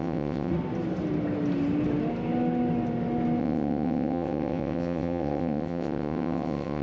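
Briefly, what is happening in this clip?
Cat 906M compact wheel loader's diesel engine running under load while plowing snow, its pitch rising and falling as the throttle and hydraulic load change.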